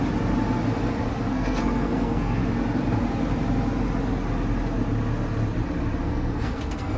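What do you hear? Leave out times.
JCB 4CX backhoe loader's diesel engine running under load as the front bucket works.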